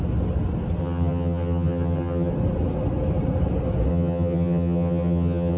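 Automatic car wash machine running, heard from inside the car's cabin: a steady low mechanical rumble with a steady hum as the wash gantry travels off the car.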